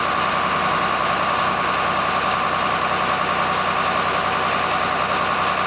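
Tractor engine running steadily at constant speed, driving a belt-driven centrifugal water pump through its PTO shaft, with a steady whine on top.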